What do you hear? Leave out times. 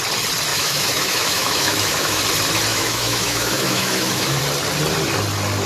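Sliced onions and ginger-garlic paste sizzling steadily in hot oil in a wok, with a faint low hum underneath.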